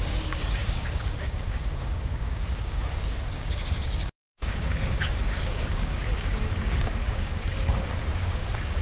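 Wind buffeting the microphone as a steady low rumble, with faint short yips and whines from Siberian husky puppies at play. The sound drops out briefly near the middle.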